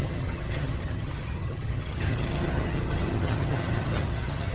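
Double-stack intermodal freight train rolling past, its well cars making a steady low rumble with a few sharp clicks.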